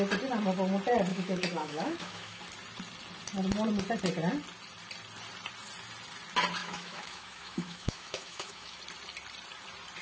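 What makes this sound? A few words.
frying food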